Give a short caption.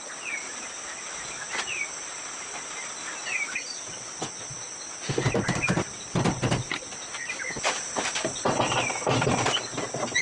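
Scattered clicks and knocks of steel bar clamps being fitted and tightened and of a glued wooden frame being handled on the bench, over a steady high insect buzz with a few bird chirps.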